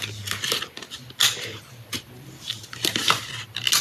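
Plastic DVD and Blu-ray cases being handled: a few sharp clicks and knocks, the loudest about one and a half seconds in, with soft rustling between them.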